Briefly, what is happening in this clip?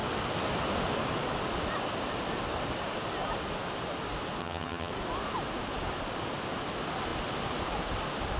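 Steady wash of ocean surf breaking on a wide sandy beach, with wind buffeting the microphone in uneven low gusts.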